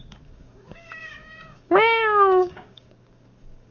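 Domestic cat meowing twice: a faint short call about a second in, then a louder meow that falls in pitch. The cat is at a half-open door that it cannot get through.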